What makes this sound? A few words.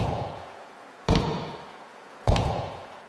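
door knock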